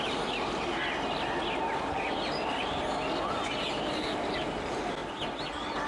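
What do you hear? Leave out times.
Small birds chirping over and over, short quick calls over a steady background hiss of outdoor noise.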